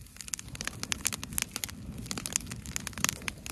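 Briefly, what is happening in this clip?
Newly lit wood fire catching in a metal fire ring, crackling with dense, irregular snaps and pops.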